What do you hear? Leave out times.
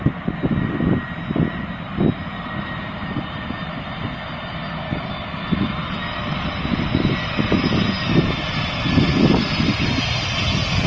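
Boeing 747 jet engines: a whine whose pitch slides down as the jumbo passes.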